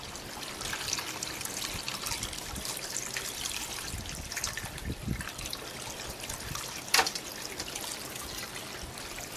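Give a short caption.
Fresh water running steadily out of a boat's scupper and trickling onto the snout of a drinking manatee and the water surface, with a few sharp splashes.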